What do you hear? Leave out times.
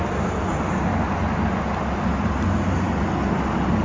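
Twin turboprop engines of a Beechcraft King Air 250 running as the aircraft touches down and rolls out along the runway, a steady, even noise.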